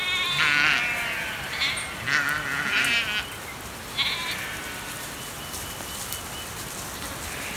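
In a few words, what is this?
sheep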